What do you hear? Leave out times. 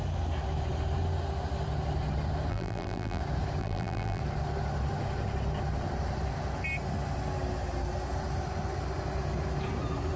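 Heavy diesel construction machinery running steadily with a deep rumble and a thin whine that wavers slightly in pitch.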